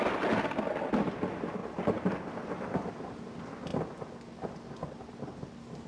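Thunder rumbling with scattered crackles, fading away steadily; a faint steady low hum comes in about halfway through.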